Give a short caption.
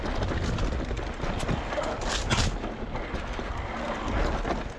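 Electric mountain bike being ridden over rough ground: steady rolling tyre noise and rattling of the bike.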